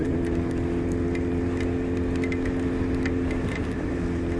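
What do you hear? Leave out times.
Honda CBX 750's air-cooled inline-four engine running under the rider, its note rising slightly.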